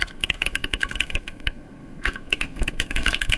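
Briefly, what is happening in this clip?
Typing on a KBDFANS D84 gasket-mount mechanical keyboard with an aluminium plate, lubed and filmed L&F Lavender switches and ASA-profile keycaps: fast runs of keystrokes broken by short pauses.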